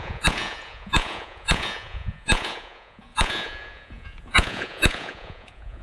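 Semi-automatic pistol fired seven times in quick, uneven succession, each shot sharp and loud with a short echo after it.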